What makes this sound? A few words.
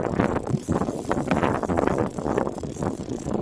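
spinning reel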